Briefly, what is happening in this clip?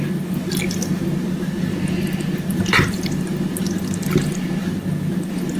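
Occasional soft, wet clicks from hands packing a moist rice-and-meat stuffing into a tripe pouch, about seven spread out, over a steady low hum.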